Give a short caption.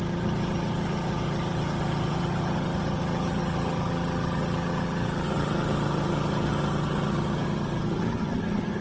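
Heavy truck's V8 diesel engine running steadily while driving, heard inside the cab.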